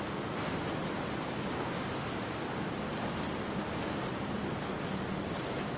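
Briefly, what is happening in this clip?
Powerboats running past at cruising speed: a low steady engine hum.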